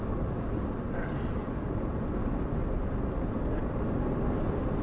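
Steady rush of wind, tyre and engine noise from a police patrol car driving at over 90 mph.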